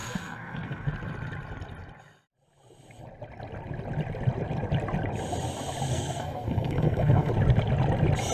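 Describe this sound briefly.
Scuba diver breathing through a regulator, heard underwater through a camera housing.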